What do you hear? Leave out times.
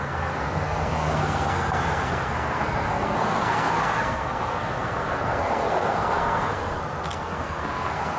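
Vehicle noise: a steady rushing that swells and fades several times, over a low hum.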